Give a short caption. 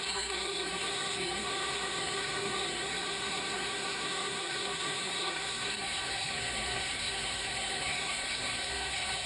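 Onboard whine of an FPV model plane's electric motor and propeller, a steady pitched tone over rushing wind noise.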